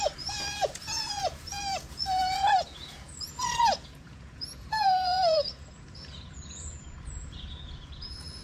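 A dog whining: a quick run of short, high whines, each dropping in pitch as it ends, then two more a little later, the last one longer and sliding down.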